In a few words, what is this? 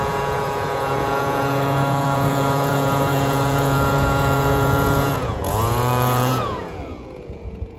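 leaf blower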